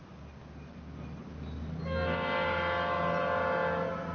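Diesel locomotive's air horn sounding one long chord of several tones, starting about two seconds in and lasting about two and a half seconds. Under it a low engine rumble grows louder as the unseen train approaches.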